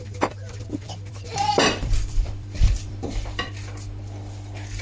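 Hand squeezing and mixing mashed potato in a ceramic bowl, with a sharp clink against the bowl about half a second in, a louder clatter near two seconds and a dull thump near three seconds. After that, only faint handling over a steady low hum.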